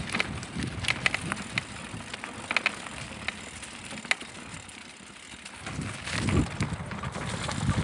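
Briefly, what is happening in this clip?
Bicycle riding over a rutted dirt path, tyres rumbling on the ground with frequent sharp rattles and knocks.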